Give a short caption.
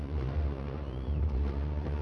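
Fireworks display: a continuous low rumble of shell bursts.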